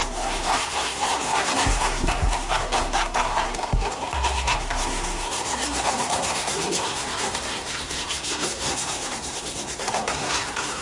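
Hand scrubbing and wiping over the plastic engine cover and parts of a car's engine bay during detailing, a fast, steady run of short rubbing strokes as the cleaner and dust are worked off.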